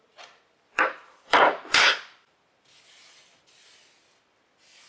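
Three sharp knocks on the wooden picture frame and clamping jig, in quick succession about a second in, followed by faint rubbing of a hand over the wood.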